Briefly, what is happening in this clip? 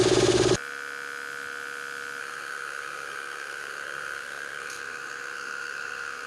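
Alkin W31 high-pressure air compressor starting up with its valves open and running loudly, air hissing out. It drops abruptly to a quieter, steady run.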